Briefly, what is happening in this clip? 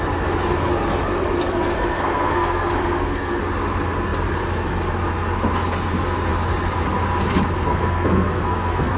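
Running noise inside a moving JR East 185 series electric train car: a steady low rumble with scattered clicks from the wheels and car body.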